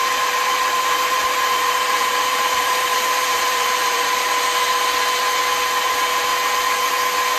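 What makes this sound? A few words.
belt sander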